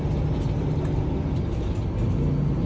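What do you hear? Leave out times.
Cummins ISX15 inline-six diesel in a Peterbilt 389 truck, running under way, heard inside the cab as a loud, steady low drone whose pitch steps up and down several times.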